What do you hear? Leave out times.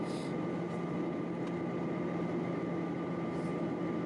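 Steady in-cabin noise of a Boeing 737-800 in descent: its CFM56-7B turbofan engines and rushing airflow, a constant deep hum with thin steady whines above it.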